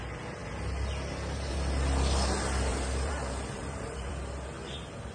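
Low rumble of a vehicle passing along the street, swelling about one and a half to two and a half seconds in and fading away.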